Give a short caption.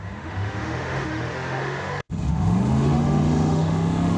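Turbocharged New Edge Mustang GT's 4.6-litre two-valve V8 launching at full throttle down the drag strip, its revs climbing and dropping back at each upshift as it pulls away and fades.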